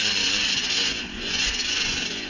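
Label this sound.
dirt bike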